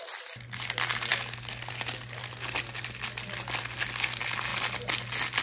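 Thin clear plastic bag crinkling and crackling as fingers handle it, with a low steady hum that starts about half a second in.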